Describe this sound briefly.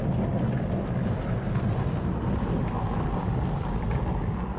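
Wind buffeting the microphone over a red Ford Super Duty pickup towing a loaded flatbed trailer away across packed snow.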